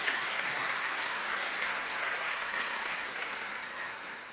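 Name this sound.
applause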